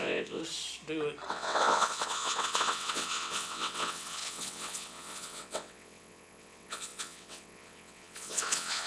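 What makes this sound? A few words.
trowel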